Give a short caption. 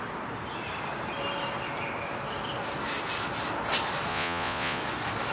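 A cloth or shop towel rubbing in quick scratchy strokes, wiping oil off, over a steady hiss.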